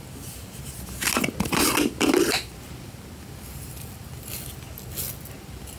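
Hard plastic strawberry-shaped bottle being opened and handled: a quick cluster of sharp clicks and scrapes over about a second and a half, then a few faint scratchy sounds as its flakes are tipped out onto the slime.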